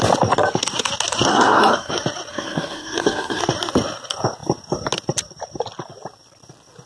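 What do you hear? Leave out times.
Fishing rod and reel in use.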